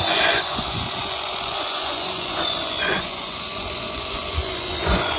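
Ryobi cordless chainsaw running with a steady high electric whine, sawing through a block of cheddar cheese. The pitch dips briefly about three times as the chain takes the load.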